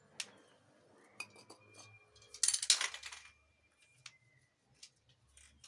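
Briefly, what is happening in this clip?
Short hissing bursts of aerosol spray paint from a spray can.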